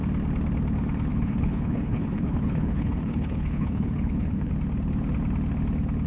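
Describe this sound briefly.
Boat engine running steadily under way.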